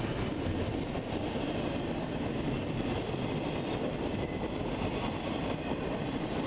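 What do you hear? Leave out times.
Double-stack container freight train rolling past: a steady loud rumble and rattle of the well cars' wheels on the rails.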